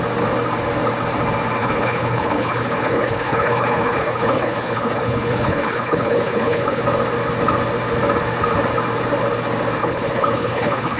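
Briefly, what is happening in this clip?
Machine spindle running an insert boring bar as it cuts inside a small steam-engine cylinder bore, re-boring it to remove taper: a steady mechanical hum, with a higher whine from the cut that comes and goes.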